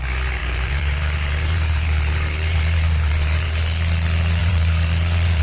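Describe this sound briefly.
New Holland TS6.125 tractor's diesel engine running steadily under load as it works a field in high-range first gear.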